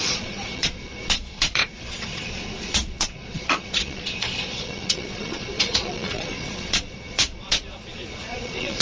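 A small metal hand tool tapping on a truck clutch plate: a dozen or so sharp metallic clicks and knocks at uneven intervals.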